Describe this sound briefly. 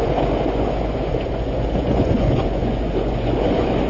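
Steady low wind rumble on the camera microphone, with sea water washing against the pebble shore.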